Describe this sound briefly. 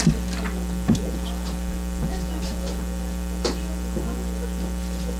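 Steady electrical mains hum.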